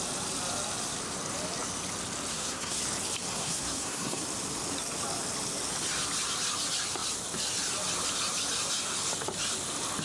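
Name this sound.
running water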